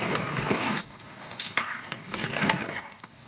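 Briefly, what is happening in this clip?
Long-handled metal ladle scraping and stirring through rice in a large aluminium cooking pot, in repeated scraping strokes with a few sharp knocks of metal on metal.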